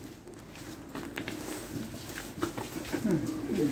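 Pigeons cooing, low wavering coos that grow stronger near the end, with scattered footsteps and small knocks.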